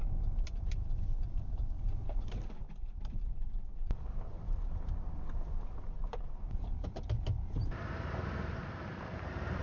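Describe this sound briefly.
Road and engine noise inside the cabin of a 2014 Chevy Suburban driving on a highway: a loud, steady low rumble with scattered light clicks.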